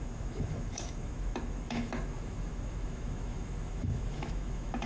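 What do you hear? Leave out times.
Irregular light metallic clicks and taps of a wrench working a brake line fitting loose at the master cylinder, as the threaded line nut is backed out.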